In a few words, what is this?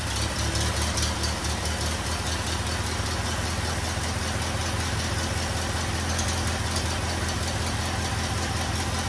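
engine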